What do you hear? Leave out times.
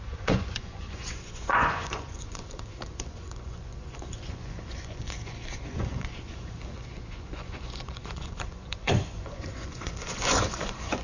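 A Jeep soft top's fabric being worked loose by hand from the rear bow: three sharp pops.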